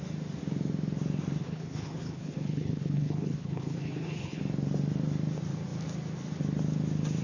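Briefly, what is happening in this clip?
Domestic cat purring steadily while being stroked.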